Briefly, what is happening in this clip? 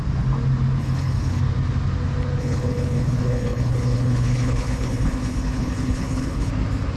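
Steady low rumble of road traffic.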